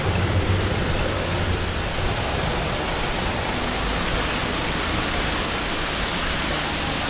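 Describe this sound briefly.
Street traffic on a wet road: a steady hiss of tyres on wet tarmac over a low rumble of passing cars.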